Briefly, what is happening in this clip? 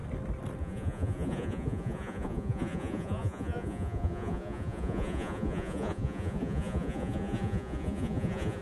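Storm wind blasting across a phone microphone on a ship's open deck: a loud, steady rushing noise with gusts.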